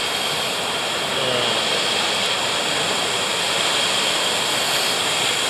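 Strong wind blowing steadily across the microphone, an even rushing noise.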